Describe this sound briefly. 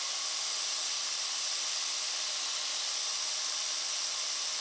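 Steady rushing hiss of airflow over an onboard camera on a flexwing microlight trike in flight, with a faint drone of its engine underneath.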